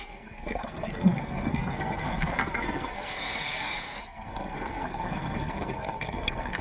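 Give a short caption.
Scuba diver breathing through a regulator underwater.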